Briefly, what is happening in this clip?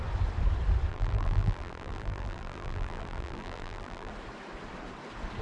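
Fast mountain creek rushing steadily over rocks.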